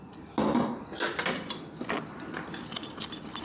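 A metal spoon beating gram-flour batter in a glass bowl, clinking against the glass in quick, irregular strokes that start about half a second in.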